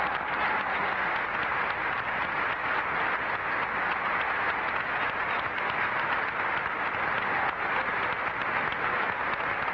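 Audience applauding: steady, dense clapping, heard through an old recording with little top end.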